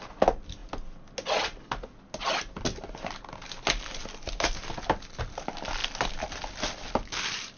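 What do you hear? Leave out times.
Plastic shrink wrap being cut and torn off sealed trading-card boxes and crumpled, in a run of irregular tears with short pauses.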